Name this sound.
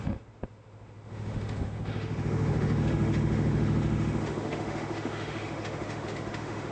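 truck engine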